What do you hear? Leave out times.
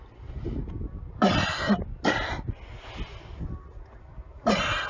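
A person coughing hard and loudly: one cough.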